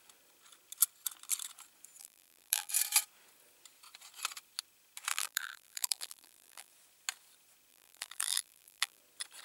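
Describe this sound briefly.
Small aluminium canisters and parts of a Sportpresso espresso kit clicking and clinking as they are lifted out of their aluminium box and set down, in scattered light knocks with quiet between.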